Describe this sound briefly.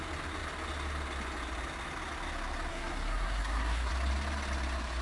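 Scania tipper truck's diesel engine running with a deep, steady rumble.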